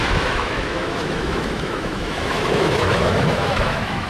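Sea waves washing onto a small-pebble beach, with wind noise on the microphone. The wash swells a little about three seconds in.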